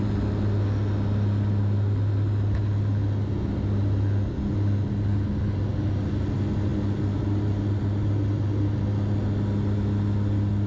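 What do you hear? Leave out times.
Turboprop engines and propellers of a Dash 8 airliner at takeoff power, heard from the cabin beside the propeller: a loud, steady drone with a deep hum and a higher overtone over a rushing noise, through the takeoff roll and climb-out.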